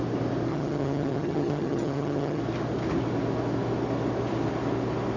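Steady mechanical hum with a constant low tone, the running of commercial kitchen equipment such as refrigeration units and fans.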